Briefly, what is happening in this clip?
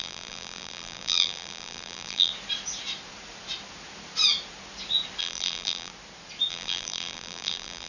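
Finches calling.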